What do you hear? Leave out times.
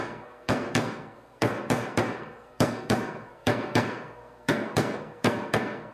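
A mallet knocking a wooden end plate down onto steel guide rods and their bushings, in quick runs of two to four sharp knocks, over and over, each with a short ring.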